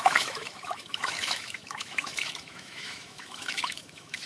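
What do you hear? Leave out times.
Metal hand trowel scraping and digging into wet, stony mud, many short strokes, mixed with water splashing and trickling as the mud is scooped and rinsed.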